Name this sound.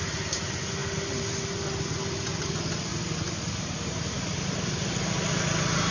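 road traffic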